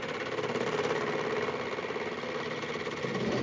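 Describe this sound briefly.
Milling machine's end mill cutting a metal block.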